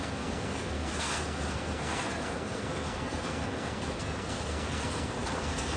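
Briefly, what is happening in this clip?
Covered hopper cars of a slow BNSF grain train rolling by: a steady rumble of steel wheels on rail, with a few sharp clicks as wheel sets cross rail joints.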